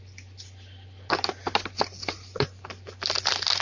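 Foil blind bag being torn open and crinkled by hand: scattered sharp crackles begin about a second in and grow denser near the end.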